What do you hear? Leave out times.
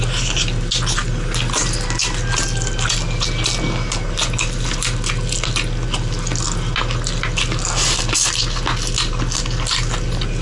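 Close-miked eating of grilled chicken inasal by hand: steady chewing and biting, with many short mouth clicks and smacks, over a steady low electrical hum.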